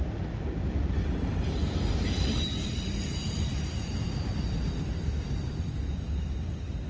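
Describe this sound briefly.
Freight cars of a passing train rolling by on a curve, with a loud steady rumble of wheels on rail.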